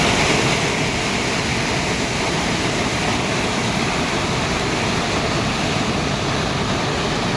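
Flash-flood river water rushing over rocks: a steady, loud rush of turbulent muddy water.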